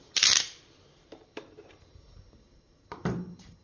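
Handling noises of tools and parts on a cloth-covered table: two short clattering rustles, one just after the start and a stronger one near the end, with a few small clicks between them.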